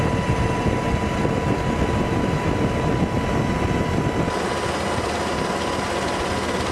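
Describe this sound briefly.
Steady, loud noise of a helicopter in flight.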